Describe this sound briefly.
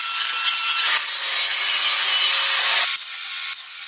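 Hollow-chisel mortiser boring a square mortise into pine: a steady, dense hiss of cutting with a high whine from the machine.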